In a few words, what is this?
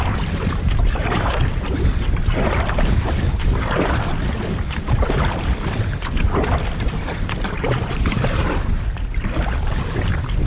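kayak paddle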